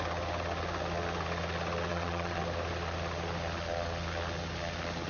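Sikorsky S-92 helicopter hovering low as it comes in to land: the rotor and its twin turboshaft engines make a loud, steady drone.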